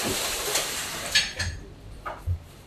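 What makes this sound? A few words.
hiss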